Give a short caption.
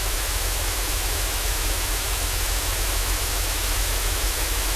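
Loud, steady static hiss with a low hum beneath it, unchanging throughout.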